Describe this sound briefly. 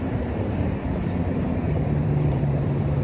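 A distant motor drones over a steady low rumble of wind on the microphone.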